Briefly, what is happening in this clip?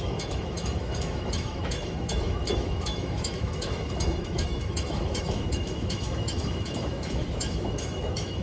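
Freight train wagons rolling past: a steady rumble of wheels on rail, with quick, regular clicks throughout.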